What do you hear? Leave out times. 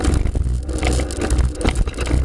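A bike ride down a rough dirt trail heard through an action camera's microphone: a continuous low rumble of wind buffeting with constant rattling and crunching from the tyres and the bike jolting over the ground.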